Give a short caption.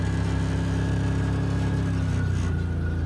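Side-by-side buggy's engine running as it drives over sand, its note rising and falling a little with the throttle.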